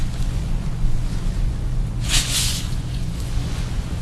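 Soft rustle of gloved hands and fabric as a bent knee is gripped and moved, with one brief swish a little past halfway, over a low steady hum.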